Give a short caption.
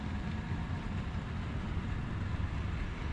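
OO gauge model train running on the layout, its wheels rumbling along the rails and getting gradually louder.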